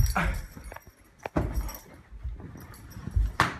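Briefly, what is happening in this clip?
Scuffling and irregular thumps of people wrestling and bumping into things, with wordless vocal noises in between.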